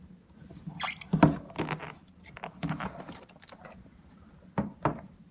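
Hands opening a cardboard model train box: the lid lifted off and a clear plastic sheet rustling over the contents, with several short scrapes and light knocks.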